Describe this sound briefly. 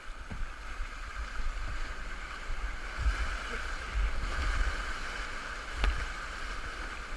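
Floodwater rushing and splashing around a kayak as it is paddled downriver, with wind buffeting the microphone.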